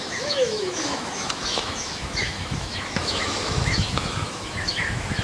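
European bee-eaters calling: many short, repeated chirps overlapping throughout.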